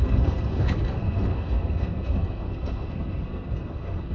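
Safari vehicle driving along a dirt park track: a steady low engine and tyre rumble, with a few small knocks and rattles from the vehicle.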